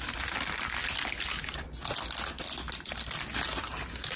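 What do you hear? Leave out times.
Parchment baking paper crinkling and rustling as hands peel it back from a freshly baked Basque cheesecake, in irregular crackling handfuls.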